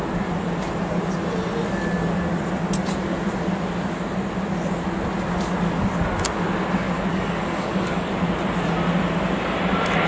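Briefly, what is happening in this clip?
Airbus A350 airliner with Rolls-Royce Trent XWB turbofans on landing approach.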